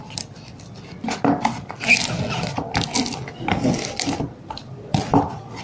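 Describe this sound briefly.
Scattered handling noises of papercraft work: light taps, clicks and rustles of cardboard and paper.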